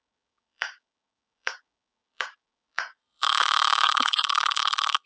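Bubbles of a silicone pop-it fidget toy being pressed by a finger, one at a time: five short pops about two-thirds of a second apart. They are followed by a loud, steady high sound lasting under two seconds.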